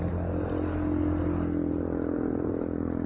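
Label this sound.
pinpointer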